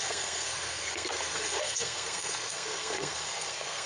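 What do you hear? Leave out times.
Steady rush of river water around an open canoe, with paddle strokes splashing and a handful of sharp knocks of the paddle against the canoe.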